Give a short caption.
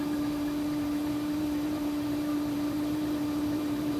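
A steady hum at one constant pitch, with fainter overtones, over an even background hiss.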